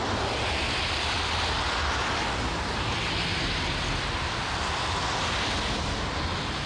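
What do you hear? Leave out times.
Cars crossing a level crossing on a wet, slushy road: a low rumble under tyre hiss that swells as each car passes.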